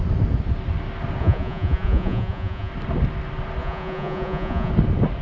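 Car driving along a street: a steady rumble of road and engine noise with wind buffeting the microphone.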